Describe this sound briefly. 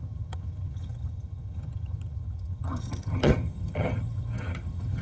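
Scattered light clicks and taps of a precision screwdriver and small parts during an iPhone 12 screen repair, over a low steady hum.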